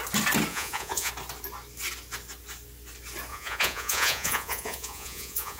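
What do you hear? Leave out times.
A dog panting and sniffing at close range as it works a scent search.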